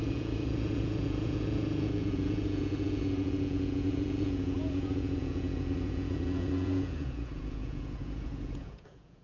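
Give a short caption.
Motorcycle engine heard from the bike itself.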